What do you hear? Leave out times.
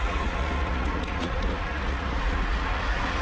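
Steady wind rush over the microphone of a racing cyclist's camera, heaviest in the low end.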